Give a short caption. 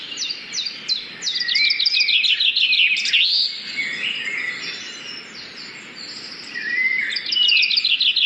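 Birds chirping and singing, many quick calls and rapid trills overlapping.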